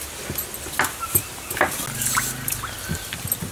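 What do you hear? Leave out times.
A few sharp, scattered knife clicks and taps on a wooden cutting board as green vegetables are cut by hand, with faint high chirps in the background.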